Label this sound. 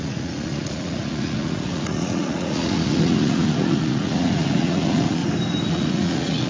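vehicle engine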